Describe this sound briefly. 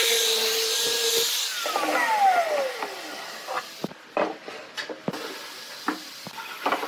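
A bandsaw cutting a thick pine block.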